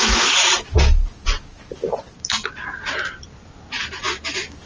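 A short breathy exhale, then a soft dull thump about a second in, followed by a few faint clicks and rustles of a person shifting in his seat.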